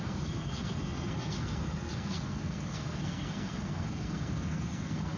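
Steady low outdoor rumble, with a few short, faint high chirps in the first half.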